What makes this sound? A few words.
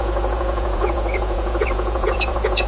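falcon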